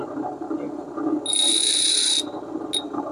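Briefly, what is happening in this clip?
Pedestal grinder running with a steady hum while a steel lathe tool bit is pressed against the spinning abrasive wheel, shaping the tool's cutting angle. There are two passes, each a loud, high-pitched grinding hiss.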